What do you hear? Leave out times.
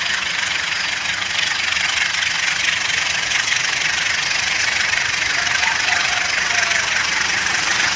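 Diesel locomotive hauling a train towards the listener.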